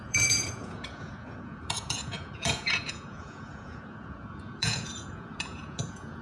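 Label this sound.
cutlery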